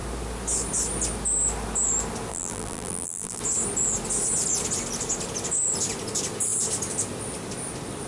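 Russian-Carniolan honey bees buzzing steadily around an open hive. From about half a second in, a run of short, high-pitched chirps sounds over the buzzing.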